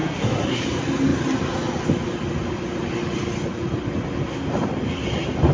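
Motorcycle engine running steadily at cruising speed on the open road, with wind rushing over the microphone and a few wind buffets near the end.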